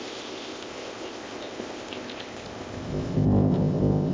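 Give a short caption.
Wind buffeting the microphone over a steady hiss.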